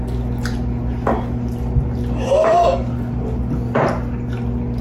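Mouth sounds of people eating: a few short, sharp lip smacks and clicks, with one brief voiced murmur about two and a half seconds in, over a steady low hum.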